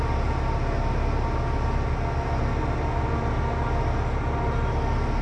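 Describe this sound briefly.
Diesel truck engine idling steadily, with an even, unchanging low-pitched hum.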